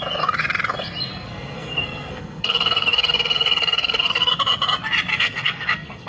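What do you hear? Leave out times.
Repeated crowing, rooster-like animal calls from a viral clip's soundtrack, dubbed over footage of a king cobra. The snake itself is not the source.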